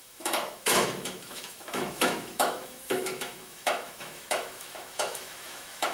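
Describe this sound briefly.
Hand screwdriver driving a screw through a tumble dryer's plastic front duct into its sheet-metal cabinet.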